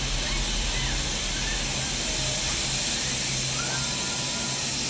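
Robotic car paint booth running: a steady hiss over a low hum, with a few brief rising whines.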